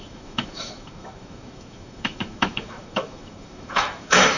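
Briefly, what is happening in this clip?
Chalk writing on a blackboard.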